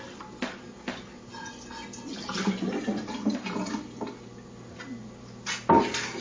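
Dishes and cutlery clinking in a sink as they are washed by hand, with a little water splashing and dripping. Two louder clatters come about a second apart near the end.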